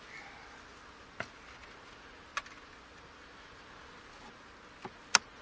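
Honey bees humming over an open hive box, with a few short clicks and knocks of a metal hive tool against the wooden frames, the loudest a sharp crack near the end.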